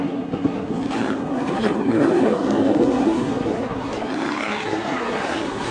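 Several Stadium Super Trucks' V8 engines running hard as a pack of trucks races through the corners. The pitch rises and falls as they accelerate and lift, loudest about one and a half to two and a half seconds in.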